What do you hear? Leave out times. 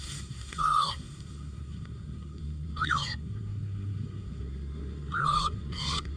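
Baby macaque giving four short, high-pitched coos over a low steady hum.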